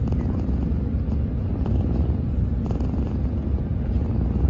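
Tabby cat purring in its sleep: a steady, low, continuous rumble right at the microphone.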